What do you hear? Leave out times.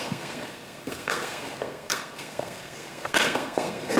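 Several people's voices with about five scattered sharp hand slaps as apples are tossed and caught around a circle.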